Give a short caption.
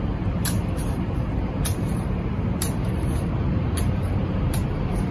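Outdoor ambience: a steady low rumble of background noise, with faint irregular high ticks and rustles scattered through it.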